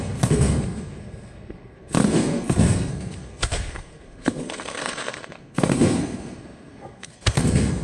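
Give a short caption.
Aerial firework shells bursting in quick succession.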